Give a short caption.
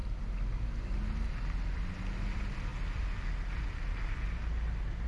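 Wind rumbling on the microphone over the noise of a vehicle moving on a wet road.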